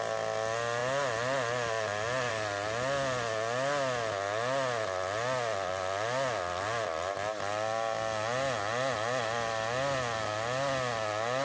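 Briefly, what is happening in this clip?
New West 707 two-stroke chainsaw running at full throttle while ripping lengthwise through a squared timber.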